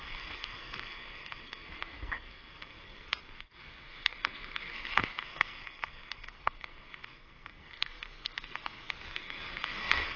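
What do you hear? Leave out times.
Water rushing and splashing along a sea kayak's hull as it surfs a freighter's wake wave, with scattered sharp splashes and knocks.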